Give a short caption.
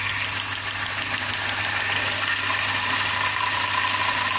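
Stationary belt sander running with a steady motor hum while a flat iron bar is pressed against its coarse abrasive belt to grind off mill scale. The grinding is a loud hiss in three long passes, with two short breaks where the bar is lifted off.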